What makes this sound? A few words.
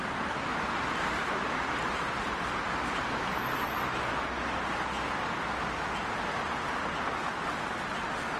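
traffic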